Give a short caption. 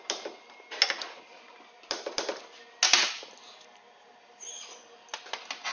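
Irregular sharp metallic clicks and clinks of hand tools working on a differential carrier as its ring gear bolts are torqued.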